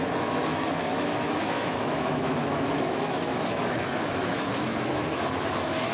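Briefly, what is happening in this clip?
Several RaceSaver sprint cars' 305 V8 engines running together on a dirt track, a steady blended drone whose pitches waver up and down as the cars circle.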